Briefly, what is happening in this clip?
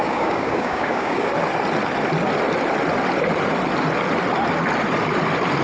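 Shallow rocky stream rushing and splashing over boulders and small cascades: a steady rush of water.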